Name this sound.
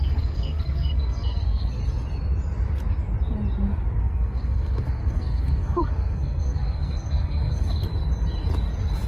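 birds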